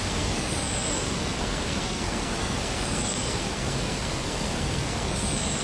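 Steady outdoor hiss, with a thin, high, falling whistle heard three times, about every two and a half seconds.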